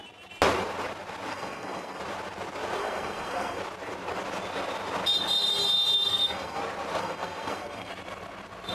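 Busy street traffic noise that sets in abruptly about half a second in, with a high squeal, like a horn or brakes, about five and a half seconds in.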